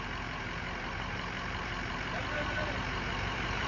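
Ford F-350 pickup truck engine running steadily at low revs, growing slowly louder.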